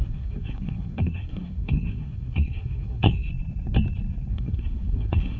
contact microphones on the flagstick
Lithuania, 5 June 2016